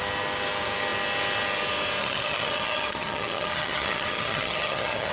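Steady mechanical drone holding several constant tones, with a couple of faint clicks, one near the start and one about three seconds in.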